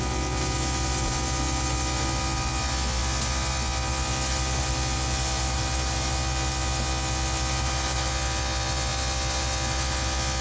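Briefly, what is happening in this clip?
Small airbrush compressor running with a steady electric hum.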